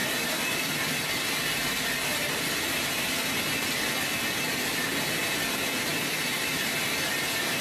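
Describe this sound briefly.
Automatic tank polishing machine's abrasive head grinding a rotating stainless steel tank: a steady, even hiss with a faint whine in it.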